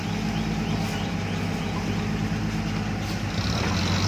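Off-road 4x4's engine running steadily on a rocky climb, getting louder with a rising hiss near the end.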